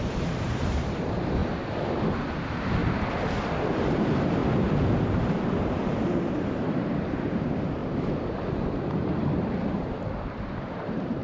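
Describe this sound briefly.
Whitewater rapids rushing and churning close around a kayak, a steady loud roar of moving water heard from the boat itself.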